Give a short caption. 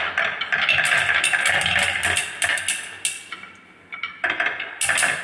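Many small balls rolling and clattering down wooden marble-run tracks, a dense rattle of clicks that comes in several waves with short lulls.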